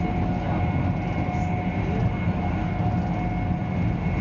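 Interior running noise of a Class 390 Pendolino electric train at speed: a steady low rumble of wheels on rail with a faint steady whine over it.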